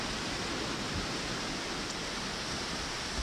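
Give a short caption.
Steady rush of wind across the camcorder microphone.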